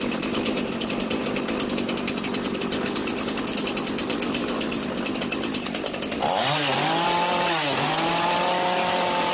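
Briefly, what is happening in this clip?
TCS-5000 two-stroke chainsaw being pull-started on choke for its first test after a carburetor repair, new fuel filter and new primer bulb. It takes several short pulls.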